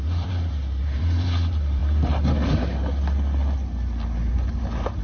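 Jeep Grand Cherokee WJ engine running under load as the SUV crawls up a steep rock at low speed, with a steady low rumble and a few sharp knocks, about two seconds in and again near the end.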